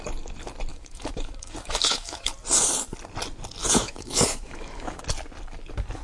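A person biting and chewing food, with crunches and small wet clicks. Louder crunches come about one and a half, two and a half, three and a half and four seconds in.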